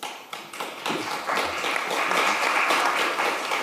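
Audience applauding: a few scattered claps that build into steady applause about a second in.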